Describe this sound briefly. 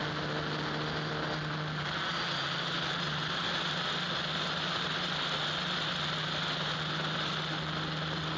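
Electric motor and propeller of an FPV model aircraft in flight, heard through its onboard camera: a steady drone with a hiss of rushing air on top.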